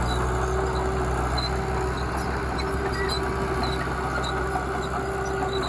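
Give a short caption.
Heavy diesel earthmoving machinery running steadily, with a quick, regular light ticking or clatter over the engine.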